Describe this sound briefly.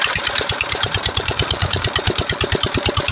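Peter diesel engine running steadily under load, a rapid even beat of firing strokes, belt-driving a centrifugal water pump.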